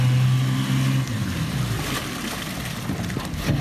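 Small outboard motor on a canoe running at a steady pitch, dropping away a little over a second in, after which the splash of water against the hull carries on with a few light knocks near the end as the canoe comes in to the bank.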